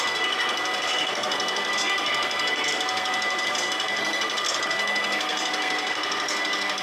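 Electric warning bells of a Dutch automatic half-barrier level crossing ringing rapidly and steadily, signalling that the crossing is closed for an approaching train.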